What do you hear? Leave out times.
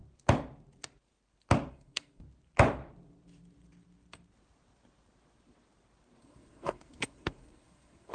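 Leather being worked by hand with a scribe and a utility knife: light scratching.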